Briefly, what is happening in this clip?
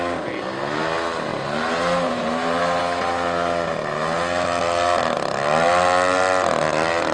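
Radio-controlled aerobatic model airplane's engine and propeller.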